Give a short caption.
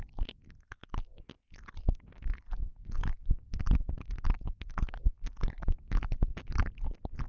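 Intense ASMR 'ear eating' mouth sounds made right against a binaural microphone: rapid, dense tongue and lip clicks with low thumps. They break off briefly a few times.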